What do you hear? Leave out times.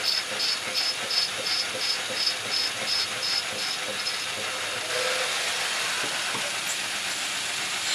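CNC gang-tool lathe running its cycle on brass bar stock, with a steady hissing noise throughout.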